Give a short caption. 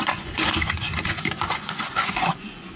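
Handling a new oil filter and its cardboard box.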